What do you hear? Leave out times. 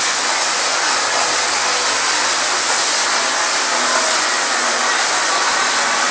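C57 steam locomotive hissing steam.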